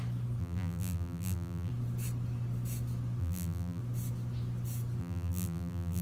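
Graphite pencil scratching short vertical strokes on paper, about one and a half strokes a second, as fence slats are drawn. A steady low hum runs beneath.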